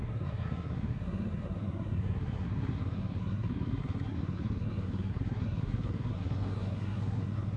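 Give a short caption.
A motor vehicle's engine running steadily while being driven, its note shifting in pitch several times.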